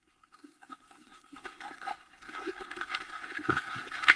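Crumb-coated chicken pieces deep-frying in oil in a pan: sizzling and crackling that starts faintly about a second in and grows steadily louder, with a couple of low knocks near the end.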